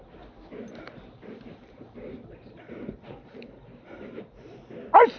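Young German Shepherd gripping and worrying a jute bite pillow held by a helper lying on the ground, with soft dog noises and scuffling throughout. A loud shouted command cuts in near the end.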